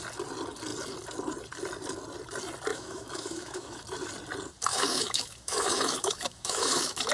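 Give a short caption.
A cow being milked by hand.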